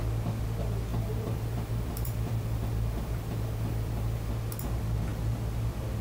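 Two computer mouse clicks about two and a half seconds apart, each a quick double tick, over a low steady electrical hum.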